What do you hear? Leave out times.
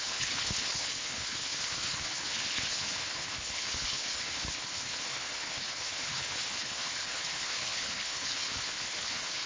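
Midin fern stir-frying in hot oil and garlic in a wok: a steady sizzle, with the wooden spatula stirring and scraping through the greens.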